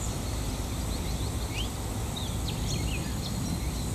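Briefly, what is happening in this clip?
Outdoor ambience.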